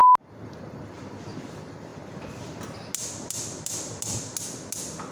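A loud, steady beep-like tone lasting about half a second, coinciding with a video-glitch transition. After it comes a low, steady hiss from a lit gas burner under a frying pan of oil. Past the middle, six sharp high ticks come about three a second.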